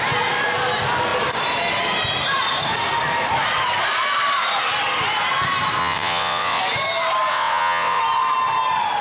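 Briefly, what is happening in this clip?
Indoor volleyball in a large, echoing hall: sneakers squeak on the sport court and the ball is struck, over continuous chatter and calls from players and spectators.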